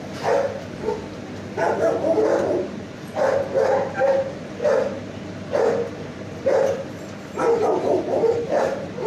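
Dogs barking in a shelter kennel row: short, sharp barks about once a second, some bunched together and overlapping, with no pause longer than a second or so.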